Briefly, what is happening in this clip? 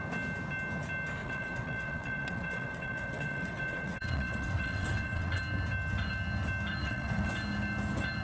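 Freight train cars rolling past with a rhythmic clickety-clack and steady high-pitched tones over the rumble.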